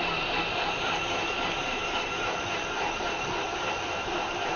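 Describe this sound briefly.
Countertop blender motor running steadily at speed, puréeing hot cooked onions and water into a smooth potage; a constant whine over the churning of the liquid.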